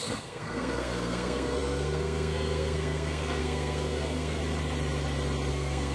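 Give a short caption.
Heavy logging truck's diesel engine working hard as the loaded truck pulls through deep mud.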